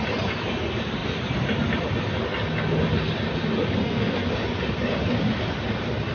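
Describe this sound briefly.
Indian Railways express passenger train running, heard from aboard a coach: a steady rumble of wheels on rails.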